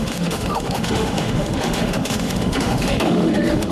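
Rain pelting the body and windshield of an armored storm-chasing vehicle, heard from inside the cabin as a dense patter of sharp hits.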